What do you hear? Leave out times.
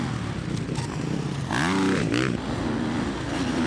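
Beta 450 four-stroke motocross bike ridden hard on a dirt track.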